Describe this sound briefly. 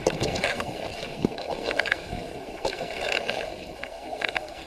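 Paddling an inflatable packraft on a stream: the paddle splashing in the water.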